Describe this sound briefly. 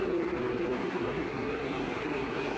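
An electric motor running: a steady hum with one constant tone over an even rushing noise.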